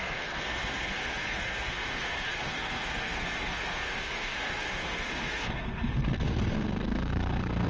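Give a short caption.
Energizer portable generator starting up by itself on a power outage and running.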